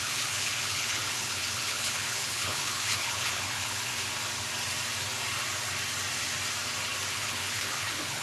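Chicken wings sizzling in a pot over a gas burner as they are stirred with a silicone spatula: a steady, even hiss, with a couple of faint taps about two and a half seconds in and near the end.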